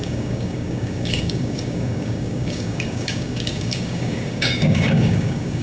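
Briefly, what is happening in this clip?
Light clicks and clinks from plastic parts and tubing being handled.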